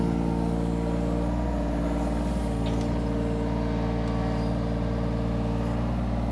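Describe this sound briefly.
Kobelco mini excavator's diesel engine running at steady working revs while the arm and bucket dig soil, heard from the operator's seat.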